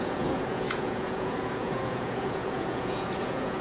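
Steady room hiss, like a fan or air conditioner running, with one short sharp click about a second in and a fainter tick later.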